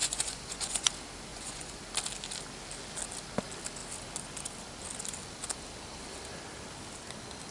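Scattered small crisp crunches and ticks of a hooded crow pecking at and stepping on crusty, icy snow.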